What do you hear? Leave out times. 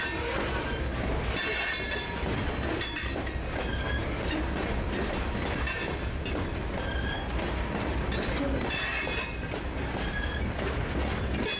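Freight train cars rolling past on steel wheels, with a steady low rumble, clicking over rail joints, and high-pitched wheel squeal coming and going.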